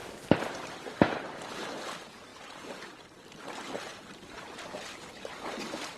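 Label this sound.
shotgun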